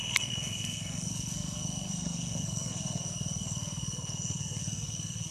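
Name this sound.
insects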